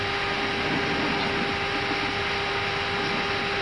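Steady hiss and hum of an Airbus A319 cockpit at the gate, with two constant hum tones over an even rushing noise.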